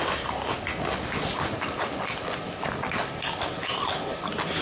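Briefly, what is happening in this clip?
A person chewing a full mouthful of fuchka (pani puri): a steady run of small, irregular crunching clicks as the crisp puri shell and its filling are chewed with the mouth closed.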